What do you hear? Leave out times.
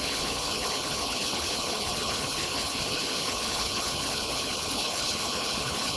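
Fiber laser engraving machine running as it engraves a polymer handgun grip: a steady, even hiss with a high, thin edge that does not change.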